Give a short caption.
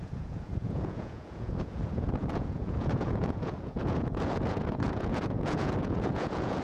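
Wind buffeting the microphone in gusts.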